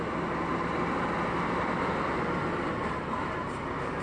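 Steady running noise of a vehicle in motion, heard from inside: a low engine hum under a dense, even road hiss.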